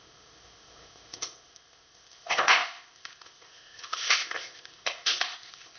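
Rubber stamp and ink pad being handled on a craft mat: a light click, a short scrape, then a rustle and two sharp clacks as the ink pad is picked up and moved off the mat.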